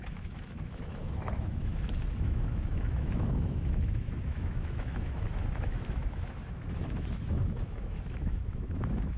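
Mountain bike descending a leaf-covered dirt singletrack at speed, heard from a helmet-mounted camera: a heavy, continuous low rumble of wind and trail noise on the microphone, with sharp rattles and clicks from the bike over bumps.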